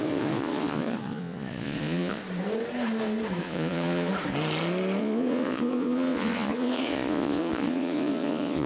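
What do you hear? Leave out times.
Turbocharged inline-five engines of Audi Quattro rally cars at full throttle, the engine note climbing through the revs and dropping back at each gear change or lift, over and over.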